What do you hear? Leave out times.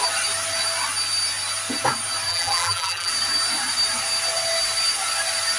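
Cordless stick vacuum cleaner switching on.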